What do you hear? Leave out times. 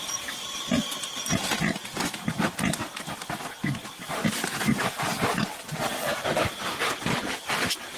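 Sow grunting in short, repeated grunts while her newborn piglets suckle.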